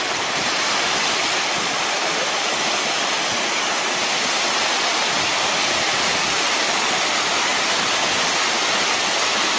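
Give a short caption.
Waterfall.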